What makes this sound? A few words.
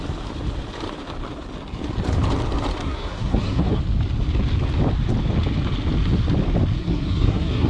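wind noise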